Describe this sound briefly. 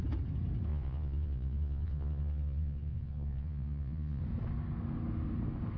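ATV engine running steadily on a trail ride.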